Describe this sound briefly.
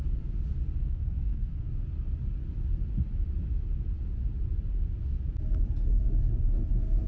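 Steady low rumble of a double-decker regional train running along the track, heard from inside the carriage.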